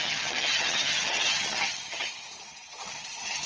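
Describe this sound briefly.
Electric-hauled express passenger train passing close at speed: a fast, steady clickety-clack of coach wheels over the rail joints.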